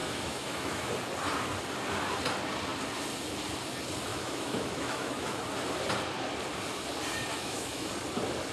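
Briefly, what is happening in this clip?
Loaded coal cars of a freight train rolling steadily past, with wheels clattering on the rails, mixed with the hiss of the trackside sprayers pouring dust-suppressant onto the coal.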